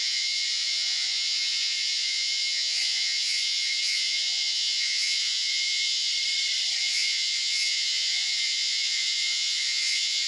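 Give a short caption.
Dense, steady cicada chorus with a high ringing tone, and distant birds calling.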